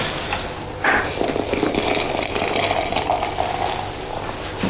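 A sharp click about a second in, then water poured from a plastic electric kettle into a glass jar, a thin stream splashing into it.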